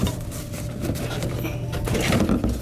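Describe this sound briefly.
Cardboard packing rustling and scraping, with scattered knocks, as a soda machine's refrigeration cooling deck is carried and lowered into the machine's base.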